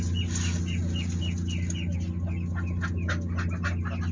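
Newly hatched ducklings peeping, a string of short high calls about three a second, over a steady low hum.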